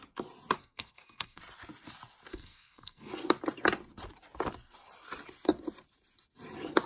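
Cardstock being folded along its score lines and creased with a bone folder: a run of sharp taps and clicks with short rubbing scrapes of the paper.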